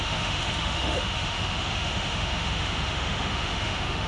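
Steady low rumble of an idling vehicle engine, with a thin steady high whine running through it.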